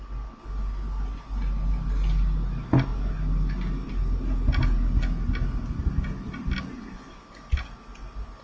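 Hands squeezing a stiff bottle of tacky glue and handling paper on a table: a low rubbing rumble with scattered clicks, one sharper click about three seconds in.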